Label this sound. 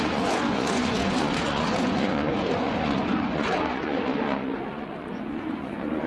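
jet engine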